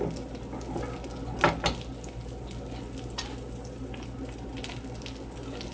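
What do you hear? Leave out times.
Butter sizzling faintly in a skillet under a sandwich that is toasting on its first side, with scattered small pops and crackles.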